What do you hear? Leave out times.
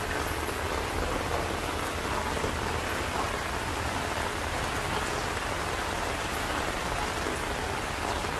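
Steady rain falling on a waterlogged alley's puddles and scattered plastic litter.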